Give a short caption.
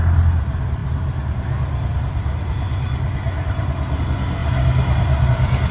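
WDM-3D diesel locomotive hauling a long parcel train, approaching and passing at speed. The engine's low rumble grows louder.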